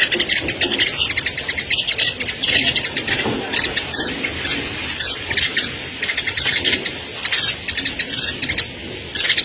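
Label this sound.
bird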